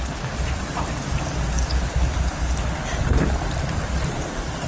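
Hot oil sizzling steadily as cornstarch-coated potato balls deep-fry in a saucepan, over a low rumble. A single thump sounds about three seconds in.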